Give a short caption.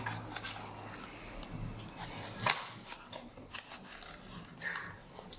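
Cardboard box and plastic packaging being handled and opened: scattered light clicks, knocks and rustles.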